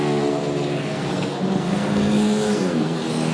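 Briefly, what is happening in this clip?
A motor vehicle engine running.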